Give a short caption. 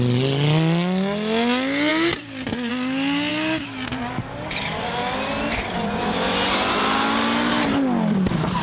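Audi Quattro rally cars' turbocharged inline five-cylinder engines driven hard, revving up through the gears and dropping back on the lift, in several short passes one after another.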